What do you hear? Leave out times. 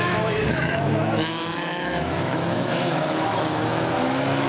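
Several folkrace cars' engines running hard on a gravel track, racing past together.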